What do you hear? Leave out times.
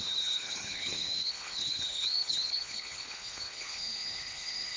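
Table-mounted wood router running with a high whine.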